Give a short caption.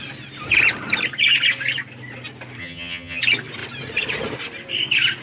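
A flock of budgerigars chattering: a dense, continuous run of quick high chirps and warbles.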